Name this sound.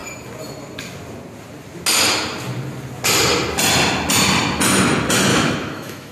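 hammer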